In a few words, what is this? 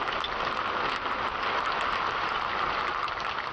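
gravel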